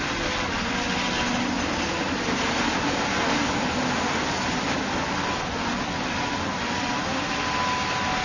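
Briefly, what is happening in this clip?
Hydraulic pump of a CAT 336-style RC excavator running with a steady whine while the boom and ripper work hard, rocky soil.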